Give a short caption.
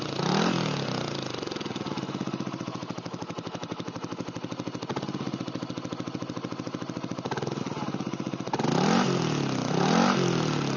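Yamaha NMAX scooter's single-cylinder engine idling through its stock muffler, reworked with two outlet holes.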